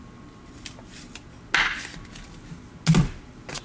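A few sharp clicks and taps from trading cards being handled and set down. The loudest comes just under two seconds in, and a double click comes about three seconds in, with faint ticks between.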